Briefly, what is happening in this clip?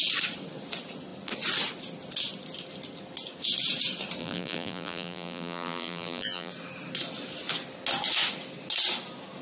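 Scattered, irregular light metallic clicks and clinks from an e-bike's front wheel being fitted into the fork by hand, with the axle nuts being turned on.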